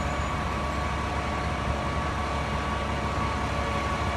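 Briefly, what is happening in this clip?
Fire truck's diesel engine idling steadily, a constant low hum with a steady high whine over it.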